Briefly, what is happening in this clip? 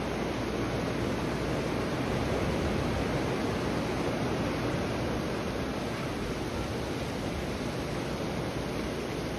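Heavy rain pouring down steadily, falling on the tent canopy and the grass, with water streaming off the tent's edge.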